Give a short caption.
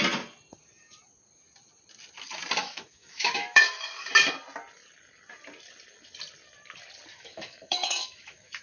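A cat eating from a bowl.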